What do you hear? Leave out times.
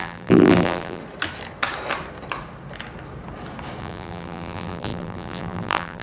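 Plastic clamshell blister pack, already slit open, being pulled apart and handled by hand: irregular crackling and crinkling of stiff plastic and cardboard with scattered small clicks.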